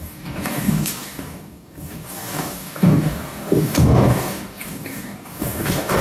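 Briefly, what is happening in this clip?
Cardboard boxes being handled: scraping and rustling as a rigid cardboard shoe box is drawn out of its outer box and set down on a wooden table, with a few dull knocks.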